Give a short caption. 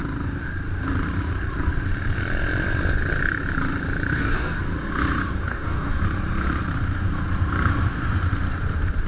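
Kawasaki KLX 150's single-cylinder four-stroke engine running under a rider on a dirt trail, its revs rising and falling as the throttle is worked.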